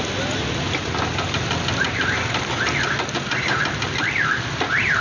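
Wire skimmer clicking and scraping in a steel frying pan of corn kernels over a steady low rumble. From about one and a half seconds in, a rising-and-falling warbling tone repeats about twice a second, like a car alarm.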